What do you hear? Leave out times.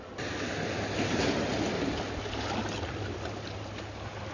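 Sea surf washing and breaking over shore rocks, with wind buffeting the microphone.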